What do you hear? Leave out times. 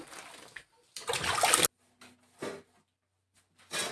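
Dishes being washed by hand in a stainless steel sink: scrubbing, clinking of crockery and pots, and water splashing, in two long stretches. After these come a short loud clatter and a few scattered knocks.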